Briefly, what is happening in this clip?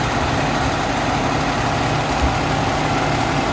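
Vehicle engine idling steadily, a constant hum.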